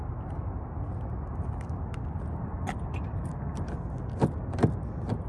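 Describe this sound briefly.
Car door and interior handling noises on an Audi: scattered sharp clicks and knocks over a steady low rumble as the driver's door is opened and someone gets into the seat.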